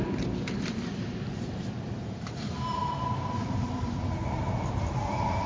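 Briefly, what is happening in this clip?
Sparse soundtrack of a dance film.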